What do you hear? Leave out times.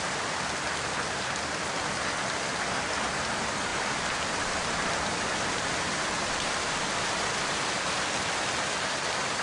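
Steady rain: an even hiss of falling drops with a few slightly louder patters.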